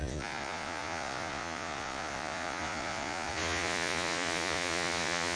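Muddy stormwater runoff rushing across a street in a heavy downpour: a steady, even rushing noise that gets louder about three and a half seconds in.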